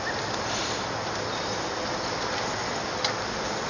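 Steady, high, fast-pulsing chirring of insects, with a soft sliding rustle from the fiberglass measuring tape being pulled hand over hand up out of the well casing and a faint tick a little past three seconds.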